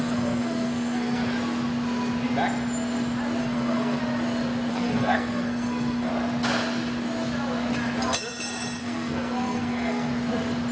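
Steady humming gym background noise, with a single sharp clack about eight seconds in.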